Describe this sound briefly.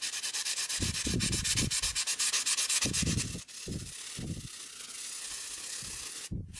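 Sandpaper rubbed fast back and forth by hand along a high-speed-steel chisel blade, a scratchy rasp.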